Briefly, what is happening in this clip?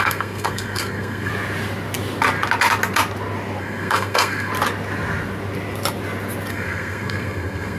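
Sharp plastic clicks and knocks from fitting AA batteries into a toy RC car's battery compartment and snapping its cover shut.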